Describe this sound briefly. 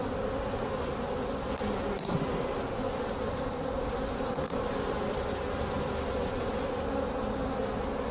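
Honeybees buzzing around an opened wooden hive, a steady faint hum. A few sharp clicks and knocks of the wooden hive parts being handled break through it.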